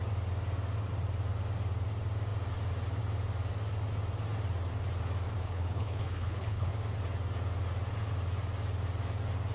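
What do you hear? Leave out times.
Boat engine running steadily, a loud low drone heard from inside the cabin.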